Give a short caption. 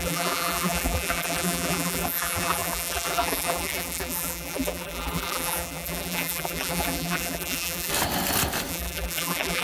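Irregular knocks, clinks and scrapes of an iron digging bar and shovel working crumbly rock in a mine gallery.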